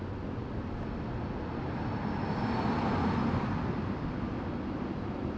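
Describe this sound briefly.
Urban street traffic noise.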